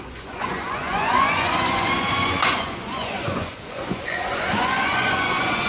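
Electric motors of a child's battery-powered ride-on toy car whining, the pitch rising and falling as the car speeds up and slows down, with one sharp click about halfway through.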